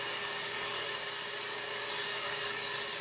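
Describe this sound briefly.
Podiatry rotary nail drill running at a steady speed with a constant hum and whine, its sanding burr grinding down a toenail.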